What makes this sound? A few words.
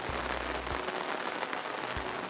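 rain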